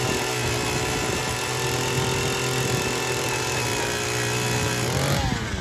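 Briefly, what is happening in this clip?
Power ice auger drilling through lake ice, its motor running steadily under load.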